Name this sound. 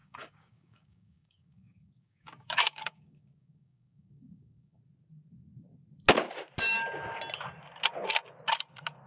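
rifle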